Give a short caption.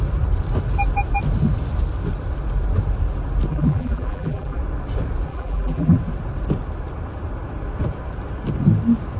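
Low road and engine rumble heard inside a car driving on a snow-covered road, easing off as the car slows in traffic.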